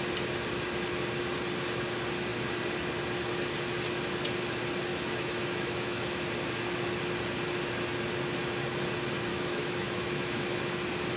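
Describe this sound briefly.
Cabin noise inside a LiAZ 6213.21 articulated city bus standing in traffic: a steady machine drone and hiss with one constant mid-pitched hum throughout.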